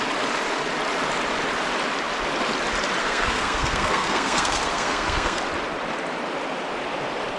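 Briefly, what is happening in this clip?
Fast-flowing river water rushing in a steady, even hiss.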